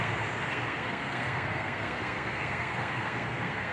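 Steady background traffic and engine noise with a low hum, unchanging and without any distinct event.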